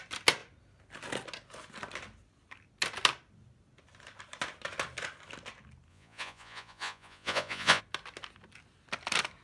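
Hard plastic pen cases being handled and set into a clear plastic organizer drawer. There are sharp plastic clicks and clacks, several loud ones near the start, middle and end, with rustling of the packs in between.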